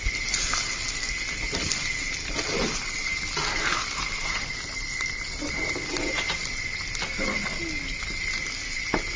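Tomato spaghetti sauce with meat sizzling in a pan as a spatula stirs and scrapes through it, with a few sharp knocks of the spatula on the pan near the end.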